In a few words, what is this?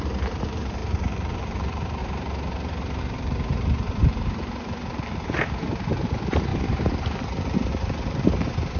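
diesel engine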